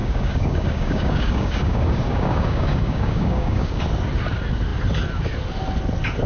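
Wind buffeting a camera microphone in paraglider flight: a steady low rumble that swells and eases.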